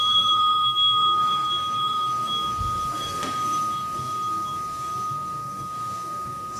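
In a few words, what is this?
bell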